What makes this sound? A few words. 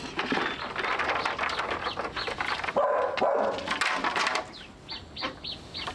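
domestic animal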